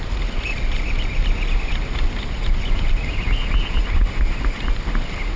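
Baitcasting reel being cranked: a steady whir with quick ticks that stops near the end, over low rumble and bumps on the microphone.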